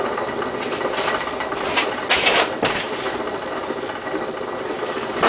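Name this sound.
kitchen handling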